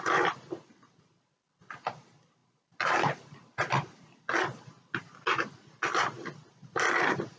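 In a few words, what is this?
hairbrush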